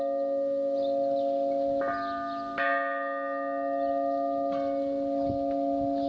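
Orthodox church bells in a belfry, rung one bell at a time: three clapper strikes about one and a half, two and a half and four and a half seconds in, each leaving a long ringing tone that decays slowly over the steady hum of a bell struck just before.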